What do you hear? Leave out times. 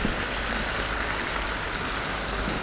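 Chicken pieces, chopped onion and garlic sizzling steadily in hot olive oil in a frying pan at slightly above medium heat, with occasional light clicks as a wooden spoon stirs them.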